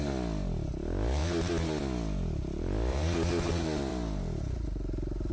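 KTM Duke 390's single-cylinder engine revved loudly three times through an Austin Racing slip-on muffler held onto the bend pipe by hand, each rev climbing and falling back. It settles to a steady idle near the end.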